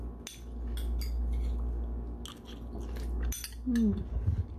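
Metal cutlery clinking and scraping against a small ceramic bowl as salad is scooped and eaten: a series of scattered light clicks over a steady low hum.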